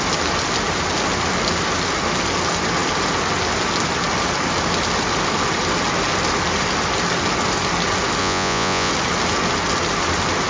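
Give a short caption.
Steady, loud rush of heavy rain and flowing floodwater.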